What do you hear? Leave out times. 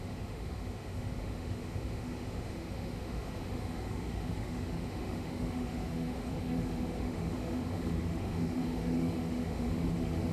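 Twin turboprop engines and propellers of an ATR 72-500 running steadily, heard inside the cockpit as a drone with a steady low hum of several tones.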